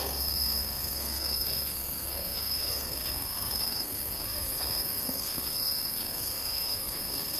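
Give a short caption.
Insects calling outdoors.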